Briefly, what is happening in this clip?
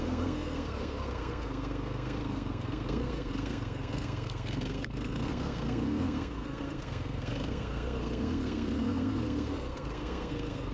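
Enduro motorcycle engine running hard under load, its pitch rising and falling continuously as the throttle opens and closes.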